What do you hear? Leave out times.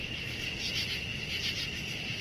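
Chorus of night insects: a steady, high, rapidly pulsing trill.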